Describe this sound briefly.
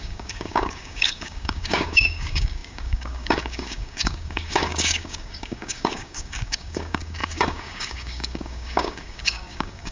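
Tennis balls struck with racquets and bouncing on a hard court in a baseline rally.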